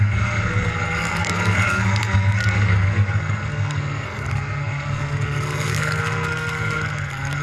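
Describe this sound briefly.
Old Polaris 450cc two-stroke snowmobile engine running under way.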